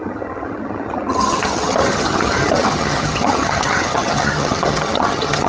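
Chopped shallots sizzling in hot oil in a nonstick pan, with scattered pops and crackles. The sizzle starts about a second in and stops abruptly near the end.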